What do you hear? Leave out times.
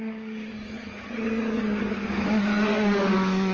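Rally cars at full stage speed, their engines revving hard, the pitch climbing and dropping at each gear change and lift-off. The sound swells and falls several times as cars approach and pass one after another.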